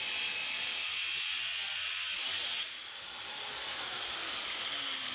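Electric angle grinder running: a steady high whine over a strong hiss. It drops in level about two and a half seconds in, then builds back up.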